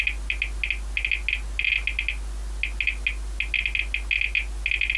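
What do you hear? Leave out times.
RadEye G-10 gamma survey meter's count beeper chirping, one short high chirp per detected count.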